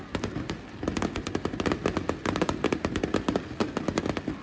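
Aerial fireworks bursting in a rapid, uneven barrage of sharp bangs and crackles, many each second, thickest from about a second in.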